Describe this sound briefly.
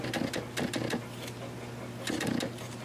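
Dissection scissors snipping around the edge of a preserved cow eye's cornea, where it meets the sclera: small, quiet metallic clicks and snips at irregular intervals.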